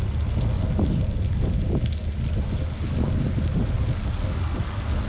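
Steady wind noise buffeting the microphone of a camera carried on a moving bicycle, a loud low rumble.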